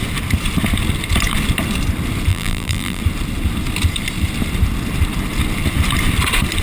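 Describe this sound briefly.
Mountain bike riding over a dirt trail.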